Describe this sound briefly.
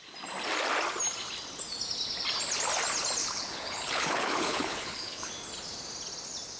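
Lakeside ambience.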